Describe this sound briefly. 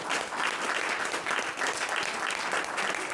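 A small group of people applauding together, many hands clapping steadily in a standing ovation.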